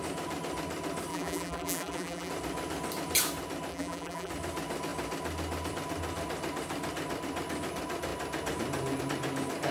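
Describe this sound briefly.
CNY E900 portable embroidery machine stitching steadily.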